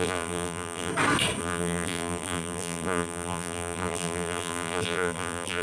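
Eating by hand: fingers picking at and mixing food on a metal tray, with chewing, heard as scattered soft clicks and squishes. The loudest comes about a second in.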